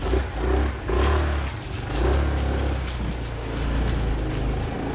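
Yamaha Zuma 125 scooter's single-cylinder four-stroke engine running under way, with heavy wind rumble on the handlebar-mounted camera's microphone. The sound swells and eases a few times as the throttle changes.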